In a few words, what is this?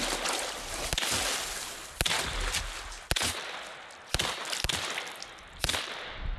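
rifle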